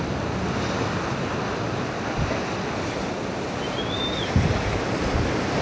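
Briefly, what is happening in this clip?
Ocean surf breaking and washing in, a steady rushing noise, with wind buffeting the microphone in low thuds.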